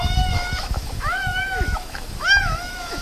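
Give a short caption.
Newborn puppies crying.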